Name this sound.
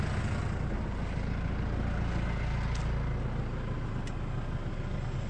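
tractor engine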